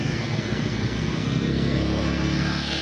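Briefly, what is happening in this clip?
A motor vehicle engine running steadily under a broad rushing noise.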